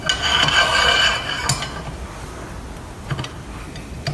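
Steel jack handle being slid onto an Allen key as an extension bar: a metal clink sets off a brief metallic ring that dies away, with a second clink about a second and a half later and a few faint clicks after.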